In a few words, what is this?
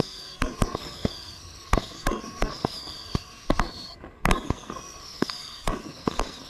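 firecrackers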